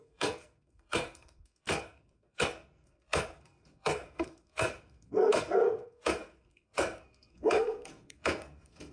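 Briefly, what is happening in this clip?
Sledgehammer striking the back of an axe head driven into an English willow round.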